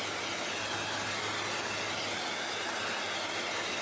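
Hair dryer blowing steadily: a constant rushing air noise with a low motor hum underneath.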